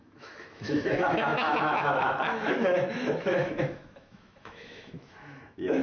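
People laughing hard for about three seconds, starting about half a second in, then dying down to quieter chuckles.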